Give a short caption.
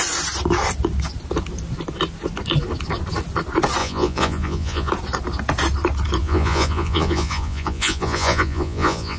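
Close-miked eating: chewing with wet mouth clicks and smacks, and fingers scraping and gathering rice on the plate.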